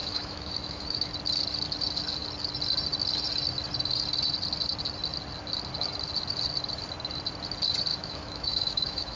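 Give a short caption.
Continuous high-pitched insect trill, cricket-like, over a steady low hum and outdoor rumble.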